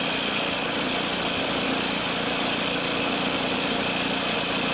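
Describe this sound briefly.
13 hp Honda-clone single-cylinder gasoline engine on a skid-steer-mounted snowblower running steadily, just started.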